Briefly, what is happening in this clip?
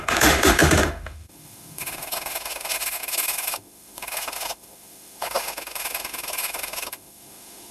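Plastic markers clattering and clicking against each other in a plastic storage case as a hand rummages through them.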